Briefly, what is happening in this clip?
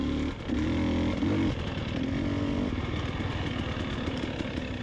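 Dirt bike engine running hard on an enduro trail ride, the revs rising and dropping as the rider works the throttle.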